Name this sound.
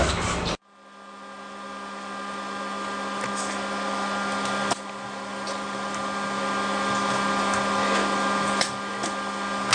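wire-forming machine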